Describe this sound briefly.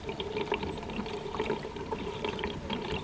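Water trickling and splashing around a kayak being paddled, with many small drips and splashes throughout.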